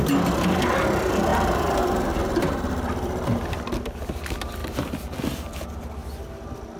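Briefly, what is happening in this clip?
Small delivery motorbike engine idling with a steady low rhythmic putter.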